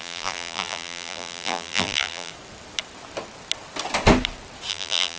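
Sharp, scattered clicks in the recording, the loudest three evenly spaced in the middle, over a quiet room, then a single dull thump about three and a half seconds in.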